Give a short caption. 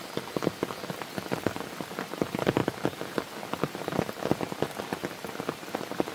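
Summer rain shower falling steadily on forest leaves and a dirt path, a dense even hiss thick with separate close drop hits.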